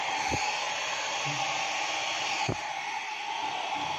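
Wall-mounted hotel hair dryer switched on and blowing steadily with a rushing whir, then shutting off near the end. Two light knocks from handling it come through partway in.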